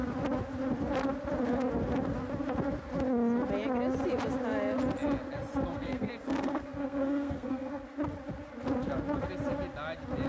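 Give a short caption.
A mass of honeybees buzzing loudly around an opened wooden hive box: a steady, slightly wavering drone, with a few light knocks.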